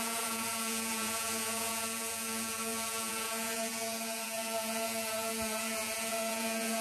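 DJI Phantom v1 quadcopter hovering, its four electric motors and propellers giving a steady buzzing hum at a constant pitch.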